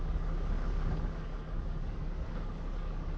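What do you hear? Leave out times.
A 4x4 vehicle's engine running steadily with a low drone, with wind noise on the microphone.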